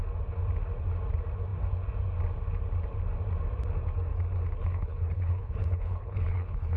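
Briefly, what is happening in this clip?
Heavy, steady wind rumble buffeting a handlebar-mounted action camera's microphone on a road bike at about 25 mph, mixed with tyre and road noise and scattered small clicks.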